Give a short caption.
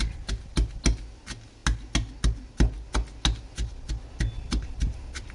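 Metal pestle pounding garlic with salt and pepper in a metal mortar.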